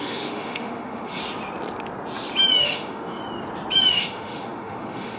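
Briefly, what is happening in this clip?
Birds mobbing a perched owl, giving repeated short, harsh scolding calls in clusters with brief gaps.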